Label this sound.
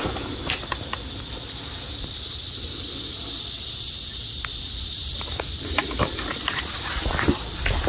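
insects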